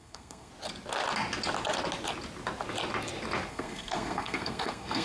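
Hand screwdriver turning small screws into the belt-connector bracket of a smart curtain track: a run of small, irregular clicks and scrapes starting about a second in.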